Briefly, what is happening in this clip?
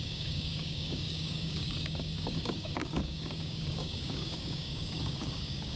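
A crab net hauled up by its rope and handled over a kayak, with scattered knocks, clicks and water drips as it comes aboard. A steady high-pitched hiss and a low hum run underneath.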